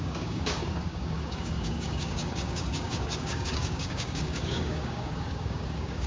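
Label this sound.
grater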